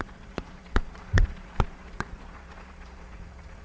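Hand claps answering a call for a round of applause, heard as a few separate sharp claps about two or three a second with a couple of low thumps on the microphone, stopping about two seconds in. A steady electrical hum runs underneath.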